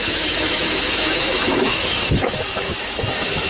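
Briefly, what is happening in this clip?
A few light clicks and taps of small metal horn parts and tools being handled and pulled apart on a bench, over a steady background hiss.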